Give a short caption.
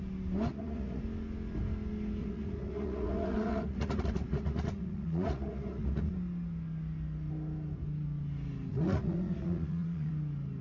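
Lamborghini engine heard from inside the cabin, accelerating hard through the gears: the pitch rises again and again and drops at each shift, with sharp exhaust pops and crackles when the throttle lifts.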